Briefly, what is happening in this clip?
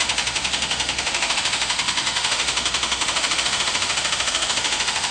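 Excavator-mounted hydraulic breaker hammering rapidly against the base of a reinforced concrete pile, opening the crack along the pile head's cut line.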